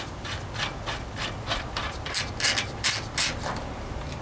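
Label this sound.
bicycle freehub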